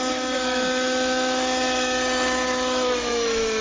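Gas-engined radio-controlled Bell 222 scale helicopter in flight: its engine and rotors run with a steady, loud, high-pitched whine. The pitch dips slightly about three seconds in, then holds.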